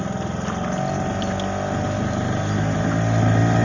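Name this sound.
boat engine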